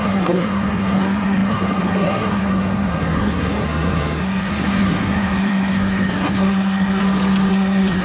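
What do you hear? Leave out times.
Tractor engine running steadily.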